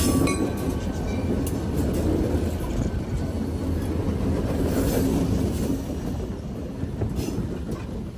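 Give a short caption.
A lashup of EMD diesel locomotives passing close under power.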